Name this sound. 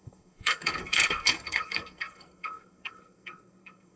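clicking object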